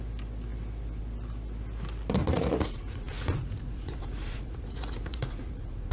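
Stripped Stihl 025 chainsaw body and chain-brake handle being handled and shifted on a workbench: a short rattling scrape about two and a half seconds in, a sharp click just after, then a few light ticks and a brief scuff near the end.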